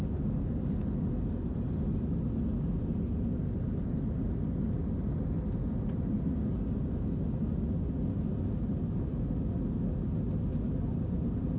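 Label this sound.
airplane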